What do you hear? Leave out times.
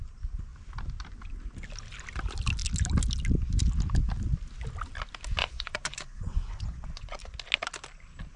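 Hands sloshing and splashing through shallow river water while gathering freshwater snails, with many small sharp clicks and knocks as the snails are picked up and handled.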